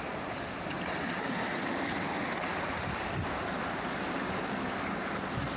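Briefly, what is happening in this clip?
Small sea waves washing against shore rocks.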